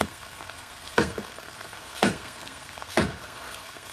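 A stonemason's hammer striking the edge of a sandstone block, five sharp cracks about a second apart, knocking chips off to square the stone.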